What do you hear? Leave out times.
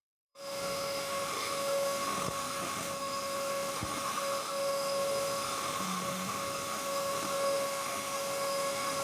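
Upright vacuum cleaner running on carpet: a steady motor whine that holds one pitch, over a constant rush of air.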